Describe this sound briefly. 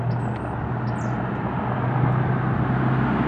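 Road traffic.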